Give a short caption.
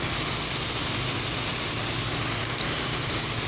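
Burger patties and fried eggs sizzling steadily in bacon grease on a hot round griddle.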